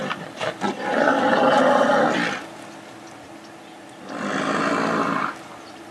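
Two lion roars. The first, about a second and a half long, is the louder; the second, about a second long, follows a couple of seconds later.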